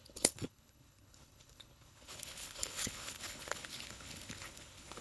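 Footsteps crunching on dry leaves and loose stones, with the dry sticks of a firewood bundle rustling. One sharp click comes about half a second in. The crunching grows denser and louder from about halfway through.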